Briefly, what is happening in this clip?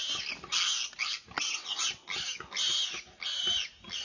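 Repeated high-pitched distress cries of a small prey animal held in a leopard's jaws, coming in quick series one after another; the animal is still alive and dying.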